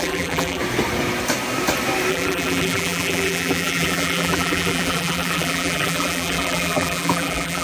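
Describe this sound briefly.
Class 331 electric multiple unit pulling slowly out of the platform, its wheels clicking over rail joints and points.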